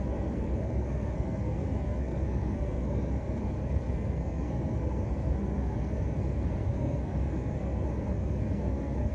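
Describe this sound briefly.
Inside a Shinkansen passenger car as the train pulls away and gathers speed: a steady low rumble of the running gear.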